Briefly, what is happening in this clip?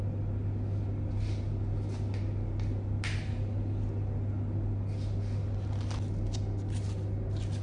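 Paper piping cones rustling and crinkling as they are handled and a nozzle is pushed into one, with a few short crackles, over a steady low hum.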